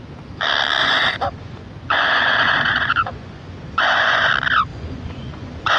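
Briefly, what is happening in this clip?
Kingfisher nestlings giving begging calls.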